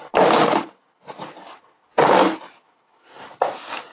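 Tissue paper and a cardboard gift box being handled as a silicone breast form is laid back into its wrapping: a sharp click less than half a second in, then two loud rustles, the second about halfway through, with lighter rustling between.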